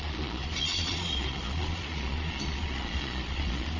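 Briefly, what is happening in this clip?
Covered hopper cars of a Union Pacific manifest freight train rolling past: a steady low rumble of wheels on rail.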